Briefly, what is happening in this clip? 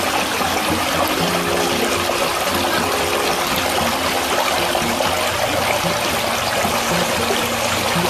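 Small river flowing, a steady, continuous rush of water.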